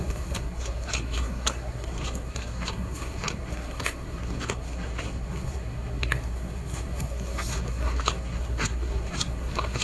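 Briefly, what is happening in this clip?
Close-miked chewing of spaghetti and meatballs: many short wet mouth clicks and smacks, over a steady low hum.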